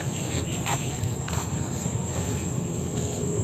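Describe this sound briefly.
A steady, high-pitched insect chorus of crickets or cicadas, with a few scattered faint clicks.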